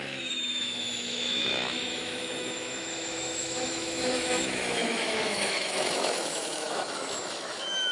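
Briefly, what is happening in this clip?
Align T-Rex 550E electric RC helicopter, driven by an Align 600MX brushless motor, coming down to a low hover and landing.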